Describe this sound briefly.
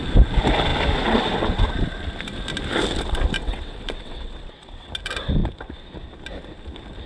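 YT Tues downhill mountain bike ridden over a dirt trail: tyres rumbling, the bike rattling and clattering over bumps, and wind buffeting the microphone.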